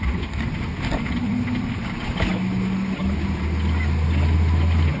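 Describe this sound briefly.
Double-decker tour bus's engine running as it drives through traffic, its note stepping up and down with the gears over a heavy low road rumble, with a couple of sharp knocks from the ride.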